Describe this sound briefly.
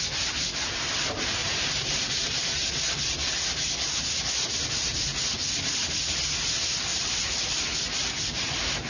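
Sandpaper on a hand sanding block rubbing back and forth over cured body filler (Bondo) on a car's quarter panel, in quick, steady strokes.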